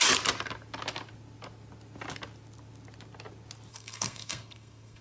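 Scored peel-and-stick vinyl tile snapping with a sharp crack along its knife score line as it is bent, followed by softer clicks and crinkling as the tile pieces are handled.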